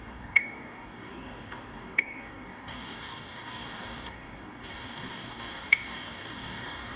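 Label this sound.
smartphone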